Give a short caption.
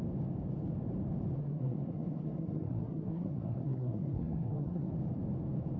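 Steady cabin noise inside a Boeing 747-8 climbing after takeoff: a deep, even rush of airflow and GE GEnx engines at climb power, unchanging throughout.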